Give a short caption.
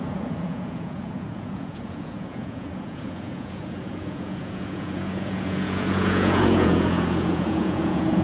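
Road vehicles passing one after another, each swelling up and fading away.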